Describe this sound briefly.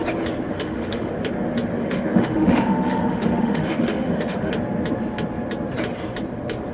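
Tatra K2P articulated tram running along the track, heard from the driver's cab: a steady hum from the drive with frequent sharp clicks and knocks from the wheels on the rails.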